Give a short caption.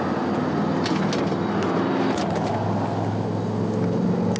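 Motor-vehicle engine and road traffic running in the background as a steady low hum.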